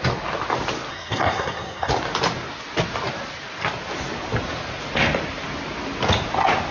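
Footsteps on rock inside a cave: irregular knocks and scuffs about every half second to a second.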